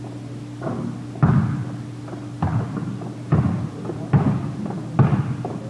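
Basketball bouncing on a hard gym court, about seven bounces roughly a second apart, each one echoing in the large hall.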